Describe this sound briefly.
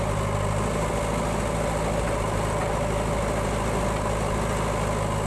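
Diesel engine of a JCB backhoe loader running steadily as the rear digging arm works, its note dipping and recovering several times as the hydraulics take load.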